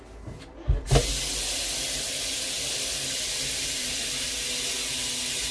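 Two short knocks, then a kitchen tap running steadily, water pouring into a sink or bowl.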